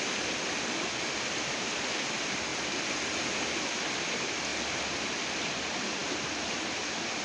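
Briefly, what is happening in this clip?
Steady rush of a fast-flowing river, an even roar of water without a break.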